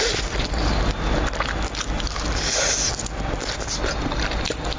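Close-miked eating: biting and chewing pieces of sauce-coated spicy fried chicken, with many quick wet mouth clicks and crackles.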